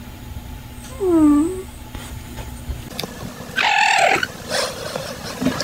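Cat sounds: a short meow-like call with a dipping pitch about one and a half seconds in, then a louder, harsher cry about three and a half seconds in, over a faint low rumble.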